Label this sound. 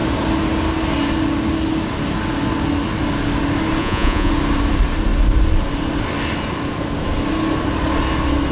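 jet airliner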